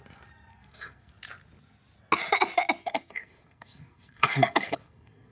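A person coughing in two short bouts, a couple of seconds apart.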